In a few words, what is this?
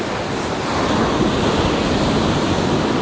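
ocean waves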